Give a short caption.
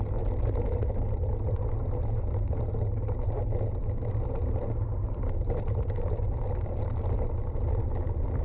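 Steady, continuous rumble of travel at about 20–30 km/h down a rocky gravel track, heavy in the low end with a high hiss over it.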